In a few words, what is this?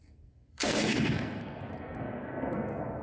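machine gun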